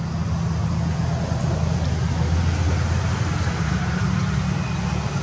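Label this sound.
motor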